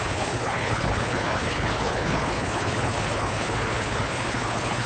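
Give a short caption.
Floodwater rushing and churning in a steady wash across the concrete floor of a parking garage, with a low steady hum underneath.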